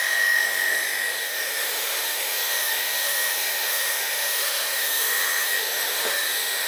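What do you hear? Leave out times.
Electric dog clippers running with a steady high whine as the blade cuts through a standard poodle's long, unwashed coat in a pre-clip shavedown.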